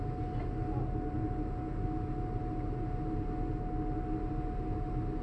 Mitte, Berlin, Germany - schienenschleiffahrzeug
ein schienenschleiffahrzeug der berliner verkehrsgesellschaft faehrt vorbei.
a rails grinding vehicle of the berlin public transport company passing by.
automezzo del trasporto pubblico berlinese che trascina binari del tram.